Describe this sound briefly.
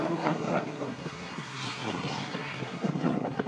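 Hawker Hurricane's Rolls-Royce Merlin V12 engine running at low power on the ground.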